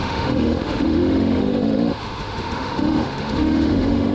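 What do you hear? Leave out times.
2019 KTM 300 XC-W's 300 cc two-stroke single-cylinder engine revving up and down while the dirt bike is ridden.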